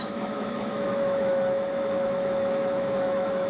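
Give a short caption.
Bridgeport milling machine running with its fluted cutter feeding into a casting to open out a bore before reaming.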